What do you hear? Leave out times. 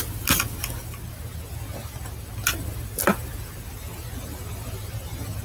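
Handling of a small plastic slime container and packets: scattered light clicks and crinkles.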